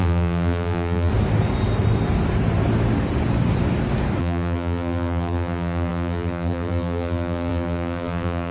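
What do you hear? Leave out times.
Steady low mechanical rumble with a hiss of background noise, unchanging throughout.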